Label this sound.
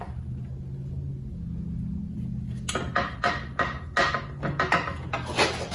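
outboard lower unit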